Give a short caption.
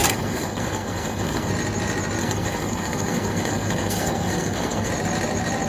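Steady low background hum.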